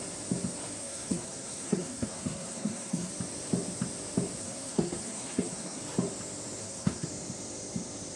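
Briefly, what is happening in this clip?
Hands raking and rubbing moist, crumbly buckwheat flour in a lacquered soba kneading bowl during the water-mixing stage.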